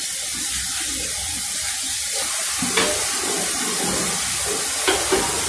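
Boondi, drops of gram-flour batter, sizzling as they deep-fry in hot oil, a steady hiss with a couple of small clicks about three and five seconds in.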